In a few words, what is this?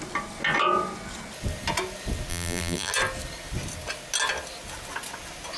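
socket wrench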